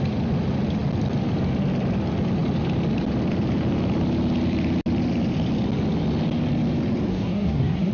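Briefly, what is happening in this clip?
A long procession of large touring motorcycles riding past one after another, their engines giving a steady, loud, overlapping drone.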